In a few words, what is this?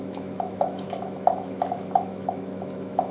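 spatula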